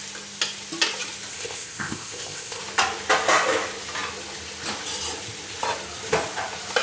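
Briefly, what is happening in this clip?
Metal spoon stirring rice dumplings in a nonstick pot, with repeated scrapes and clicks against the pan over a light frying sizzle.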